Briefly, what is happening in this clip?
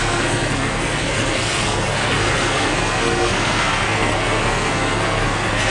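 Heavy diesel truck's engine heard from inside its cab, running steadily at low speed.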